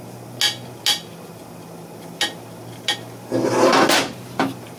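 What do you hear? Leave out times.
Metal parts of a Briggs & Stratton vertical engine clinking and knocking as they are handled and fitted on a workbench. The sound is a scattered series of sharp clicks.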